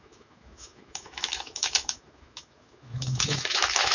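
Close-miked chewing: wet, crackly mouth clicks in two bouts, the second denser and louder near the end.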